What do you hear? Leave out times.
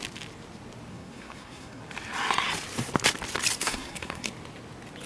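A stiff roll of rubber roof flashing being handled and uncurled: scattered clicks and crackles.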